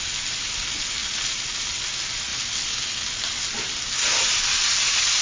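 Sliced bell peppers and onions sizzling steadily in a hot skillet as they caramelize. About three and a half seconds in, stirring with a wooden spoon brings a louder burst of sizzling that lasts about a second and a half.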